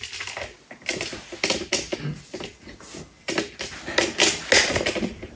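Light, irregular clicks and taps of makeup containers and tools being handled, the sharpest a little before the end.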